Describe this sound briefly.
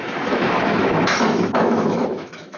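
Candlepins on a string pinsetter clattering as they are knocked down and hauled back up on their strings over pulleys.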